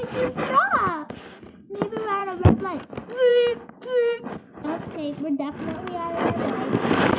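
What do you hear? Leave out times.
A child's voice making wordless vocal sounds: short calls that glide up and down in pitch.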